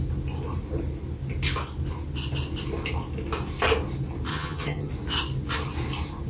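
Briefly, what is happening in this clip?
Close wet chewing and lip-smacking of someone eating chips dipped in ketchup: a run of small irregular mouth clicks.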